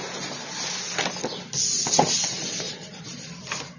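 Paper rustling and rubbing as a printed sheet is handled and moved, loudest for about a second near the middle, with a few small taps.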